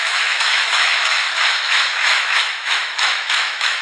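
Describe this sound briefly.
A large audience applauding.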